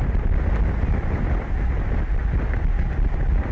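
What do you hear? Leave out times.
Wind buffeting an exposed microphone: a loud, constant low rumble with no letup.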